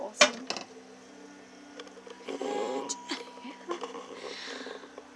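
A sheet of glass being lifted off a sprout tray, knocking and clinking against the tray's rim, with one sharp click under half a second in.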